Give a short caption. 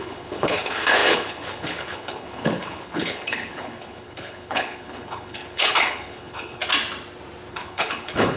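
Metal clicks and clinks of a hand wrench tightening the intake manifold bolts on a small-block Chevy V8, coming in irregular runs of quick ticks with short pauses between.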